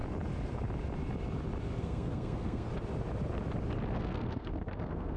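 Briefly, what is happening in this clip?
Heavy wind buffeting the microphone over the outboard motor of a Tracker 195 bass boat running at speed, with water rushing past the hull.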